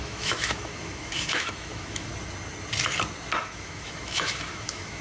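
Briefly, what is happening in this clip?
Chef's knife slicing a red bell pepper on a plastic cutting board.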